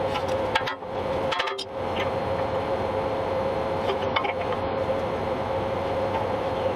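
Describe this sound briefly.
Steady workshop machine hum, fan-like, with a constant mid-pitched tone, and a few faint taps of hand tools on the tack-welded steel bushings as they are adjusted into position.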